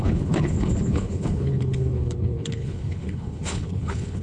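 Daihatsu Terios running at low speed, a steady low engine and road rumble heard from inside the cabin. A few sharp clicks and knocks come through it, several in the first second and two more near the end.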